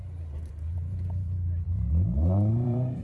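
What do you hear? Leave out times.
Chevrolet Niva's four-cylinder engine pulling at low revs as it works through an off-road ditch.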